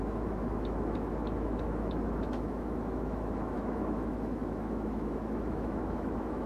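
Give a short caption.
Steady driving noise of a BMW 520d F10: the low drone of its four-cylinder diesel under tyre and road rumble.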